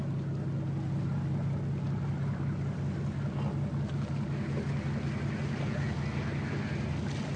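Motorboat engine running with a steady low hum.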